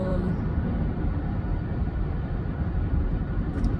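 Steady low rumble of road and engine noise inside a moving car's cabin. There is a short click about three and a half seconds in.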